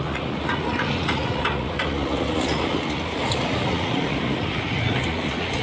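Five quick sharp metallic taps, about three a second, from a hand tool striking the top of a small motorcycle engine during repair work.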